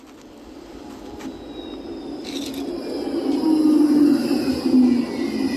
Soundscapes > Urban
final tram 24
finland, tram, hervanta